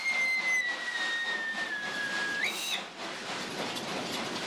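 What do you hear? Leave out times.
Steam whistle of ex-Deutsche Reichsbahn class 52 locomotive 56 548, heard from the cab as two long blasts over the steady rattle of the running engine. The first blast slides down in pitch.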